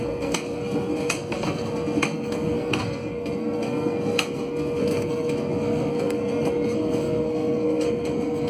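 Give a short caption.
Alstom Aptis battery-electric bus on the move, heard from the cab.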